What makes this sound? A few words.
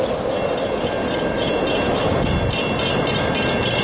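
passenger train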